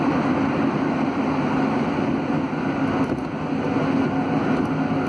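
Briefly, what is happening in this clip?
Alsthom NS 74 rubber-tyred metro train heard from inside a car while running: steady rolling noise of the pneumatic tyres with a steady hum.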